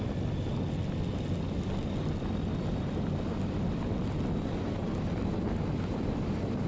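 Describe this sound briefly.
Loud, steady rush of wind on the microphone of a moving motorcycle, with the motorcycle's engine running steadily underneath.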